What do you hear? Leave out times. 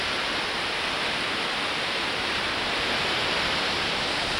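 Ocean surf breaking and washing up the shore.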